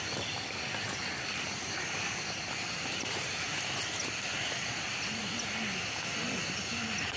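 Steady, high-pitched insect chorus of a dry forest, several pitches held together. It is broken by scattered small clicks and snaps of twigs and leaf litter underfoot, with a sharper snap about three and a half seconds in and another near the end.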